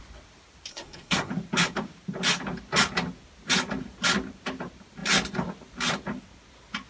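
A series of short rubbing, scraping handling noises, roughly two a second, that stop about a second before the end.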